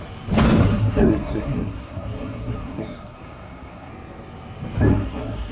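Passenger doors of a JR West 521 series electric train sliding shut with a sharp thump about half a second in and a smaller knock just after, heard from inside the car; another thump follows about five seconds in, over the stationary train's low hum.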